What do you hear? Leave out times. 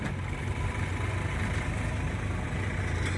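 Diesel engine of a JCB backhoe loader running under working load, its loudness swelling and easing as the machine digs and loads.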